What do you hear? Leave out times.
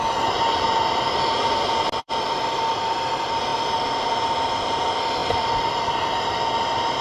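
Blowtorch flame burning steadily as it heats a steel tube in a vise: a continuous rush with a thin steady whistle.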